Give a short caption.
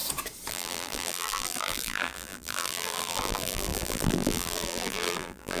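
Cardboard scraping and rubbing as a snug inner box is worked out of a corrugated shipping box, with small knocks along the way.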